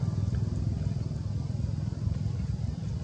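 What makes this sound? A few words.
traffic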